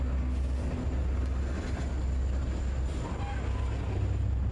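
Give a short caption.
Freight train's coal hopper cars rolling past, steel wheels rumbling on the rails.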